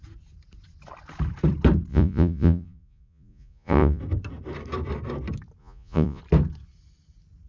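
Handling-the-catch knocks and thuds: a quick run of about six knocks, a longer rough scraping stretch about three and a half seconds in, then two more sharp thumps.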